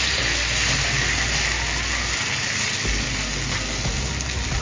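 Thin batter sizzling steadily as it cooks in a teaspoon of oil on a hot tawa (flat iron griddle).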